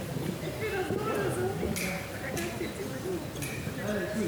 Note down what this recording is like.
Rathen, Elbe Sandstone Mountains, Saxon Switzerland (Sächsische Schweiz), in the forest below Bastei rocks. A singer in the for forest, walkers and wanderes passing by, (Sony PCM D50)